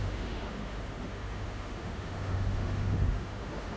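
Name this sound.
floodwater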